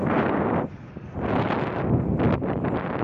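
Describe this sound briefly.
Rumble of a car in motion with wind noise on the microphone.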